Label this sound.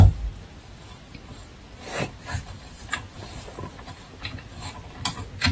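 Allen key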